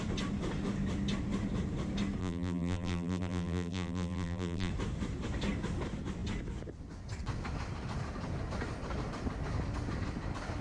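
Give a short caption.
A heritage train's passenger carriages running along the line, heard from an open carriage window: a steady rumble and rattle of wheels on rail with clickety-clack over the joints.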